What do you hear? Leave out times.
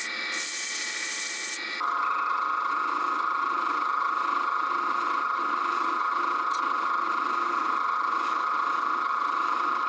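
Wood lathe spinning a wooden goblet while a turning tool shaves the underside of its base, a steady scraping cut.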